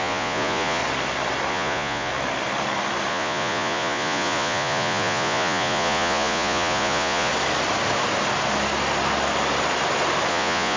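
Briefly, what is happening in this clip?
Fast water rushing and churning along a loaded steel cargo barge's hull as it pushes through an open sluice gate against a strong current. The barge's engine hums steadily underneath.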